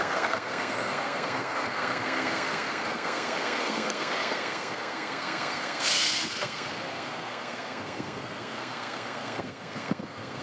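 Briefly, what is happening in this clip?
Diesel engine of a tracked hydraulic excavator running steadily on a construction site.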